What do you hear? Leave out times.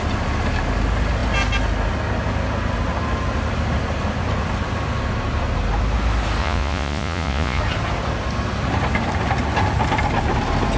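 Diesel engines of heavy earthmoving machinery running steadily, with a few faint wavering pitched tones over the engine noise.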